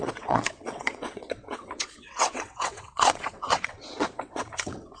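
A man chewing a mouthful of rice and pig's feet, with irregular wet smacks and clicks of lips and tongue, several a second.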